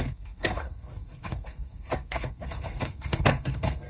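Tarot deck being shuffled and handled by hand, heard as a faint, irregular run of soft card clicks and flicks.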